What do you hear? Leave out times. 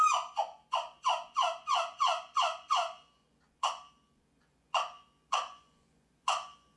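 Wooden turkey yelper call imitating a hen turkey: three runs of quick yelps, each note breaking from a higher to a lower pitch.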